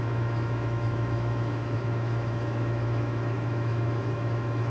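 Steady low hum with a faint even hiss: room tone with no distinct event.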